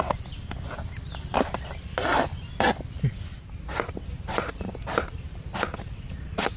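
Kitchen knife slicing vegetables on a plastic cutting board, first green chillies, then an eggplant cut into rounds. Each stroke ends in a sharp tap of the blade on the board. The taps come irregularly at first, then evenly about every half second and louder in the second half.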